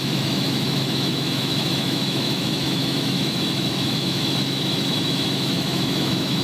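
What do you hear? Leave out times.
Helicopter in cruising flight heard from inside the cabin: a steady, loud drone of rotor and engine with a constant high whine over it.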